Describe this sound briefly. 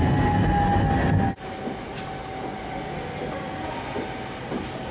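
Driverless Copenhagen Metro train (AnsaldoBreda Driverless Metro) heard from inside the car while running: a loud rumble with a motor whine sliding slightly lower.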